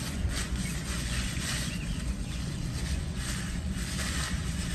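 Paper napkin rustling as fingers are wiped, in soft scattered bursts over a steady low rumble of breeze.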